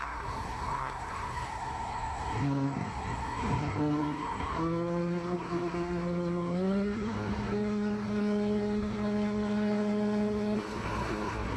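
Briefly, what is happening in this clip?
Onboard sound of an E-flite Apprentice RC trainer's electric motor and propeller whining steadily. Its pitch steps up several times as the throttle is advanced.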